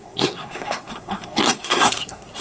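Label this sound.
keyboard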